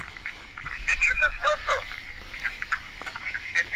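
An earlier recording played back through a handheld recorder's small speaker: thin, tinny fragments of voices, broken and choppy at first.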